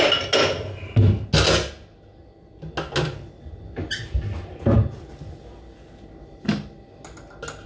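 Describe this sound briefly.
Kitchen tap running into a stainless steel sink while dishes are washed, with clinks and knocks of glass and metal. Knocks and clatter come first.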